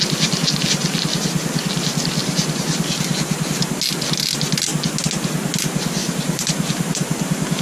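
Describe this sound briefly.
Nitrile-gloved hands working a felt polishing disc onto a threaded steel rod: a dense, fine rustling and scraping of glove on felt and metal.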